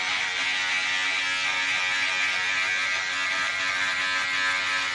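Handheld electric beard trimmer running against the chin: a steady, unchanging buzz.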